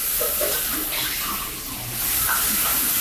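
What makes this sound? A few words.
dishes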